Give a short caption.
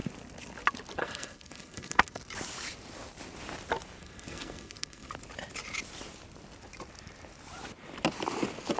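Rustling and crackling handling noise.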